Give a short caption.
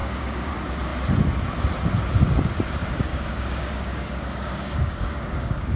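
A Network Rail New Measurement Train, an InterCity 125 with Class 43 diesel power cars, running slowly through a station: a steady low engine hum and running noise.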